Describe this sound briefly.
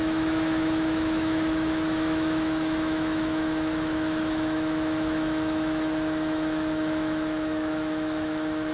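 Skyhunter RC plane's electric motor and propeller running hard, heard up close from a camera on the airframe: a loud, steady high-pitched whine holding one pitch through the takeoff and climb.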